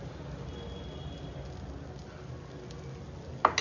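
A faint steady hiss from the lit gas burner under a steel kadhai while melted ghee is poured in. Then, about three and a half seconds in, comes a short metallic clatter of two quick knocks, steel on steel, as the steel cup is put away.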